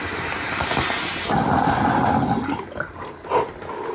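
Water in a glass bong bubbling and gurgling as a long hit is drawn through it, fading out near the end.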